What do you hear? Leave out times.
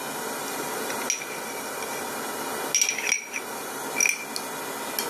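Sharp taps and clinks against a stainless-steel mixing bowl while half an egg is added: about half a dozen strikes.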